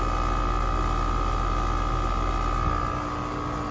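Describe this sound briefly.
2023 Carrier Sentry 15 two-ton heat pump's outdoor unit running steadily in heat mode, its condenser fan spinning.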